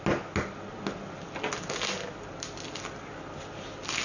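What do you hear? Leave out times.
A freshly baked charcoal sourdough loaf is handled on parchment paper over a wooden board.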